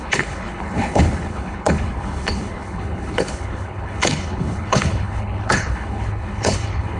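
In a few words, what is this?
hatchet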